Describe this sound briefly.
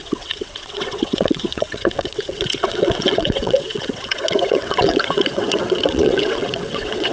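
Water sloshing and bubbling around an action camera held underwater, with many small clicks.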